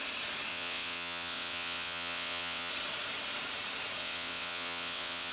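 Abrasive grit-blasting nozzle hissing steadily, one unbroken high hiss that stays level throughout.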